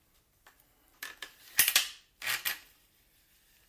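Hard clicks and clacks of the Adderini slingbow being handled and picked up: a few light clicks a little after a second in, a loud sharp clack near two seconds, and a softer knock about half a second after it.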